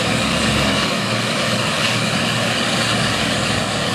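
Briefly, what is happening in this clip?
John Deere 7720 Titan II combine running steadily under load while harvesting soybeans: a loud, even drone of the diesel engine and threshing machinery, mixed with a tractor running alongside pulling a grain cart.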